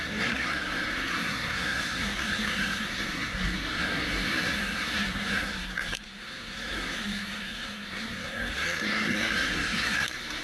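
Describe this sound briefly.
Dirt bike engine revving, its pitch rising and falling over and over as the rider works the throttle, with wind rushing over the helmet camera's microphone.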